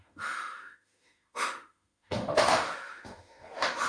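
A man breathing out hard in short puffs while doing crunches, four breaths about a second apart, the third the longest and loudest.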